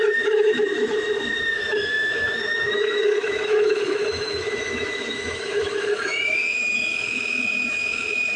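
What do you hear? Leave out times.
Homemade micro metal lathe's small DC motor, run from a variac at about 12 to 13 volts, whining steadily.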